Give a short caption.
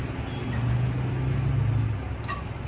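Red plastic engine-oil bottle being squeezed as oil is fed into a rebuilt scooter engine.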